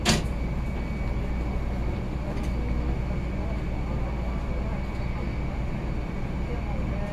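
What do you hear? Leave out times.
Metro Cammell electric multiple unit standing still, its onboard equipment giving a steady low hum.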